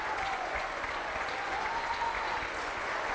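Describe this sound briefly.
Church congregation applauding steadily for a long stretch.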